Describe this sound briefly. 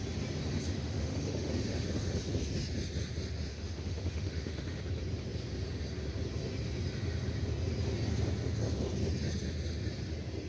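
Freight train cars rolling past close by: a steady, loud rumble and clatter of steel wheels on the rails that keeps on without a break.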